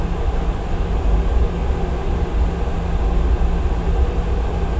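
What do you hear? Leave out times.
Cabin noise of a Boeing 717 taxiing: the steady low rumble and hum of its rear-mounted Rolls-Royce BR715 engines at taxi power, heard from inside the passenger cabin.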